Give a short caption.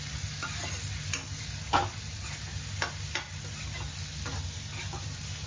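Chicken and potato pieces sizzling in a pan of onion-tomato masala while being stirred.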